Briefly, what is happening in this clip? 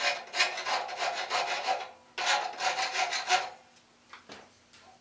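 Hacksaw cutting through threaded rod in several runs of quick back-and-forth strokes, with short pauses between the runs.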